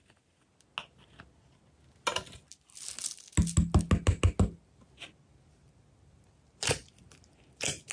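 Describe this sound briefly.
Small clicks, taps and scrapes of a plastic eyeshadow palette being handled and its pressed pans scraped with a small tool.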